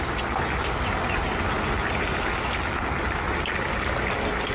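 Braised mackerel and radish simmering in a wide cast-iron pan, its thick reduced sauce bubbling steadily, with a few light clicks of a metal spoon in the pan.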